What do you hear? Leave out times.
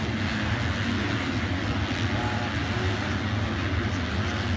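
Several motocross race bikes running hard around a dirt track, their engines overlapping and revving up and down continuously.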